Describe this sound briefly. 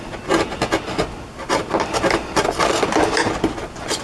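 Hobby knife trimming the foam inside an RC plane's fuselage, shaving a cut edge flush. It makes a run of short, irregular cutting strokes.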